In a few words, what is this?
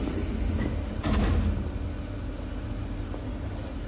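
train door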